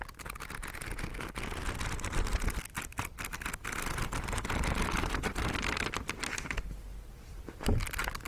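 Book pages riffling rapidly, a dense fluttering of many quick page flicks that swells and eases, with one sharp snap near the end.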